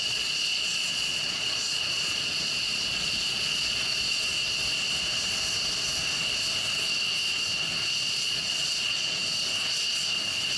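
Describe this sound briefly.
F-16 fighter jets' turbofan engines running as they taxi.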